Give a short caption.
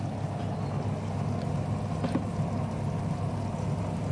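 Vegetable-processing machinery running: a steady electric-motor hum under an even hiss, with a few sharp clicks or knocks.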